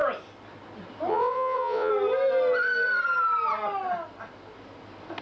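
A person howling into a microphone in imitation of an animal: one long wavering howl of about three seconds that rises, holds and slowly falls. A short vocal burst comes just before it.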